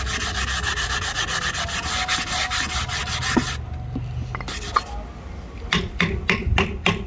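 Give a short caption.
Padauk wood hatchet handle being hand-sanded: quick, rhythmic rubbing strokes. After a steady hiss.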